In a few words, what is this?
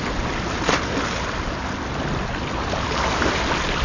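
wind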